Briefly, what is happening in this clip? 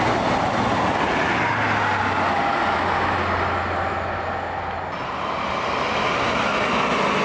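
Passenger trains passing at speed on an electrified main line, one after another. First an InterCity 125 HST, its diesel power cars giving a steady low engine hum under the rush of wheels and air.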